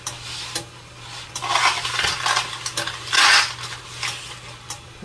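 Cookware and utensils being handled: scattered light clinks and a stretch of rustling, then one loud, short clatter about three and a half seconds in.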